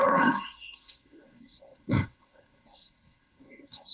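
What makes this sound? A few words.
call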